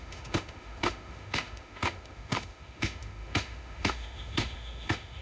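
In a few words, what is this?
blade chopping wood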